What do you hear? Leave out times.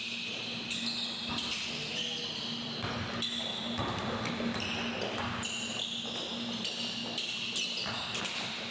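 Indoor pickup basketball in an echoing gym: a basketball dribbled on the hard court, sneakers squeaking, and players' indistinct shouts and chatter, over a steady low hum.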